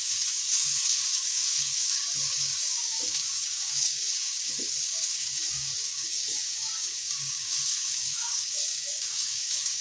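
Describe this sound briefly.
Boiled sweet potato pieces sizzling in ghee on a nonstick tawa with a steady hiss, while a spatula turns them over with faint scattered ticks and scrapes against the pan.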